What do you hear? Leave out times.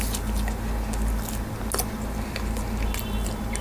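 Close-miked eating of stuffed garlic bread: biting and chewing, with crunching from the crust and many small wet mouth clicks throughout. A steady low hum runs underneath.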